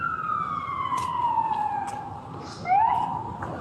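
Emergency-vehicle siren wailing: a long tone falls slowly in pitch over about two seconds, then rises again quickly about three seconds in and holds.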